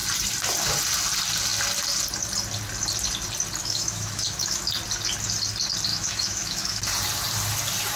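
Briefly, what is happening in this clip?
Chopped onion sizzling and crackling in hot oil in a steel kadhai, a steady hiss with scattered pops.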